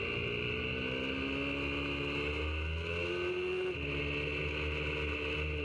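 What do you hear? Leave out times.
YCF 125cc four-stroke pit bike engine, heard from a camera mounted on the bike, revving up and down with the throttle through the corners.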